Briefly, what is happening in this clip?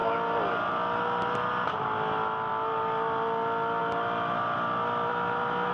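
Race car's V8 engine at racing speed, heard from inside the cabin: its note falls away several times under braking and downshifts for corners.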